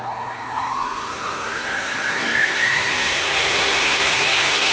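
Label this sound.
motor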